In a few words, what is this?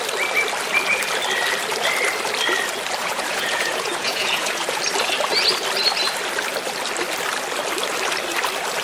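sparrow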